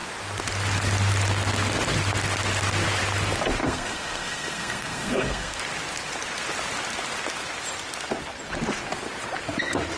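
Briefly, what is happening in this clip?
Steady rain falling, with a few knocks and clunks of gear being handled at a car.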